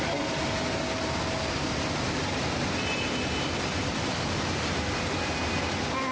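Heavy monsoon rain pouring down, a dense, steady hiss of rain.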